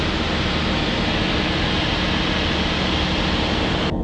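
Steady cockpit noise of a Tecnam P92 Echo Super light-sport aircraft in cruise: engine and airflow heard as an even hiss over a low hum, which cuts off abruptly at the end.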